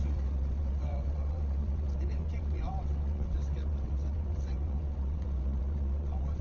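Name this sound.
truck engine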